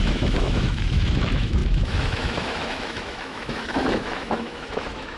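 Mountain bike riding on a dirt and rock trail: wind rumble on the helmet-mounted camera's microphone and tyre noise, easing off about two seconds in, followed by a few short knocks from the bike.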